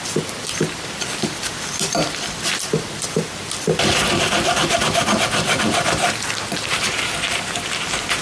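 A cloth rubbed over a die-cast metal toy car baseplate on a wooden board, with scattered light clicks and taps at first. About four seconds in comes a quick run of rapid scrubbing strokes lasting a couple of seconds, then the rubbing eases off.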